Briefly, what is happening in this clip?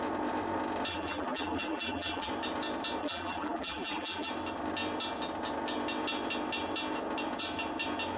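Stick welder's cooling fan running with a steady loud hum, a racket caused by mud dauber nests built up on the fan.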